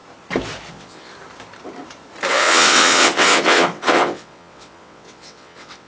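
Cordless drill-driver driving a screw into a wooden board. The motor runs for about a second, then comes on in three short bursts as the screw is set. A short knock comes first.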